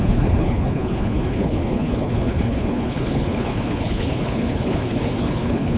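Steady low rumble and rush from an N700 series Shinkansen train standing at the platform with its onboard equipment running, with a faint steady high tone over it.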